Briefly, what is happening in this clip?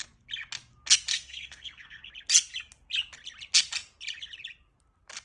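Budgerigar warbling: a long, rambling run of chatter mixed with sharp clicks and high chirps, broken by a few short pauses.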